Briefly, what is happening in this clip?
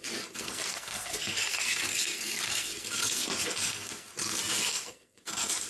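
Scissors cutting through kraft-paper pattern sheets, with the paper rustling and crinkling as it is handled and cut strips are pulled away.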